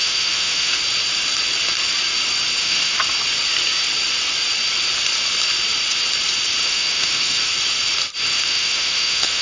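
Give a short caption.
Steady high-pitched hiss with faint thin whine tones running through it, typical of a recording's own noise, broken by a few faint ticks.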